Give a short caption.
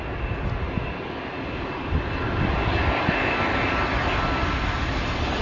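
Jet engines of a Boeing 737 airliner on final approach: a steady whine over a broad rush of noise, growing steadily louder as the aircraft comes in close to land.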